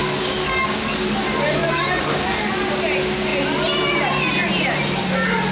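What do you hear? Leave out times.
Background chatter of a crowd of children and adults playing, over the steady rush of running water from water-play tables and fountains, with a low steady hum underneath.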